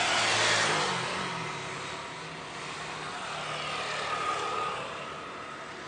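A vehicle's engine passing close by: a rushing noise, loudest about half a second in, with its low hum dropping in pitch as it passes, then settling into a steadier drone that fades slowly.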